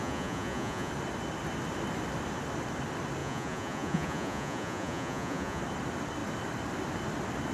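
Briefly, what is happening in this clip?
Steady rush of a fast river running over rapids and boulders.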